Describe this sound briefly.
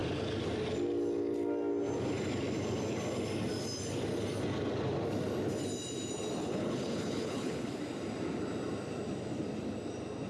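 Amtrak P32AC-DM diesel locomotive's air horn sounding the grade-crossing signal: two long blasts, a short one and a last blast.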